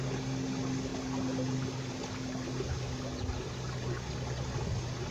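Valley stream water running over rocks, a steady rushing hiss, with a steady low hum underneath.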